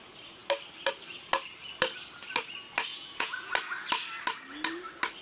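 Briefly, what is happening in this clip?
Rural woodland ambience.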